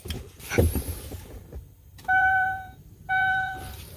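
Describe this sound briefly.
Keys jangling at the ignition of a 2002 Lincoln LS.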